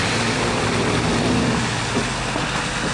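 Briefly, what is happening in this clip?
GM SUV towing an enclosed cargo trailer driving slowly past.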